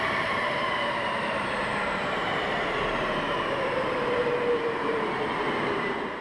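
BMW X5 3.0d's straight-six turbodiesel and its tyres whining on a four-wheel-drive rolling road, the whine falling slowly in pitch as the car and rollers slow down. The sound fades out and stops near the end.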